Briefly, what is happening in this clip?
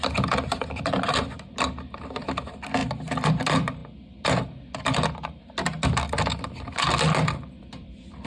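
Hard plastic clicking and knocking in irregular clusters as a front-loading washing machine's drain pump filter housing and screw-in filter cap are opened and handled.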